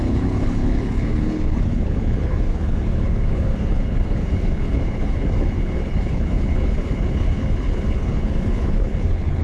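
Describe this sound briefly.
Suzuki V-Strom 1000's V-twin engine running steadily while riding, under heavy wind and road noise on the microphone.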